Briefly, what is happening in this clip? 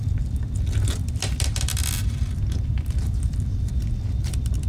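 Hands kneading a crunchy beaded slime as lotion is worked in to soften it: scattered small clicks and crackles over a steady low hum.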